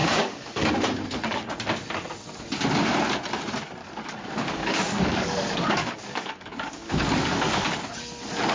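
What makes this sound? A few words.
falling debris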